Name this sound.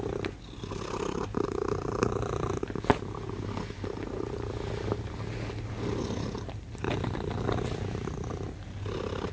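cat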